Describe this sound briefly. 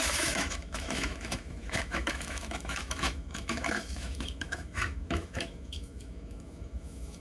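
Cardboard backing card of a toy-car blister pack being torn open, with the plastic blister crinkling.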